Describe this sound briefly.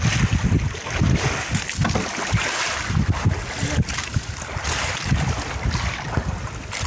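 Wind buffeting the microphone over the rush and splash of choppy sea against an outrigger boat's hull and floats as it runs along, in gusty surges.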